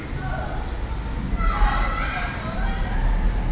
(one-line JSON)
{"title": "Sec., Beitou Rd., Beitou Dist., Taipei City - MRT train sounds", "date": "2015-07-30 19:03:00", "description": "under the track, MRT train sounds\nPlease turn up the volume a little. Binaural recordings, Sony PCM D100+ Soundman OKM II", "latitude": "25.13", "longitude": "121.50", "altitude": "10", "timezone": "Asia/Taipei"}